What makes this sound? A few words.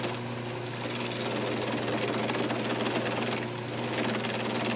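wood lathe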